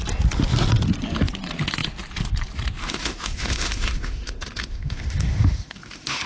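Collapsible wire-mesh fish keeper basket rattling and clinking as it is handled, a quick irregular clatter with a few dull thumps.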